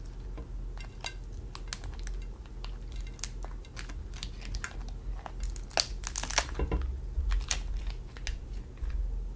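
Hands breaking and pulling apart the shell of a cooked lobster claw: a run of small crackles and clicks of shell, thickest a little past the middle, over a steady low hum.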